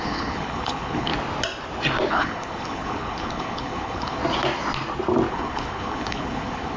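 A spoon stirring chicken and zucchini soup in a crock pot: soft wet squishing of vegetables in broth, with scattered clicks and knocks of the spoon against the pot. The sharpest knocks come about one and a half seconds in and again just before four and a half seconds in.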